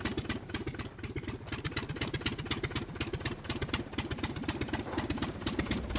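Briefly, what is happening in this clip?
Aircraft piston engine running steadily, a fast even stream of firing pulses.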